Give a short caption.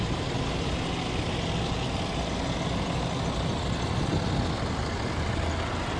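Scania R410 tractor unit's 13-litre inline-six diesel idling steadily.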